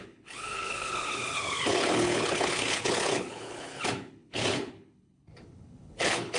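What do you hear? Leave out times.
Handheld power drill run in short bursts.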